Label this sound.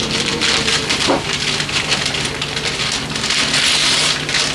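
wrapping paper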